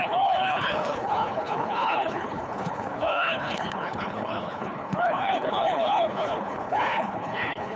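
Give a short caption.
Shouting voices of players and onlookers at an outdoor soccer match, their words not clear, over a steady background of crowd and outdoor noise.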